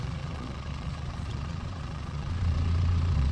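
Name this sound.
vehicle engine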